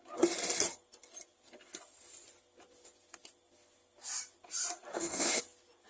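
Shirt fabric rustling and rubbing as it is shifted and smoothed by hand around a sewing machine's presser foot, in several short bursts with a few small clicks between them. A faint steady hum runs underneath.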